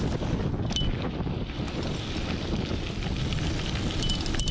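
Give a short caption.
Wind buffeting the microphone over the rumble of a mountain bike's tyres on a loose dirt and gravel descent, with frequent rattles and knocks from the bike as it rides over the rough ground. Short faint high squeaks come through now and then.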